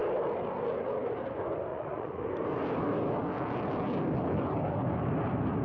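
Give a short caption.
Sukhoi Su-57 fighter's twin jet engines, loud and continuous through a display manoeuvre, the pitch slowly sweeping up and down as it turns.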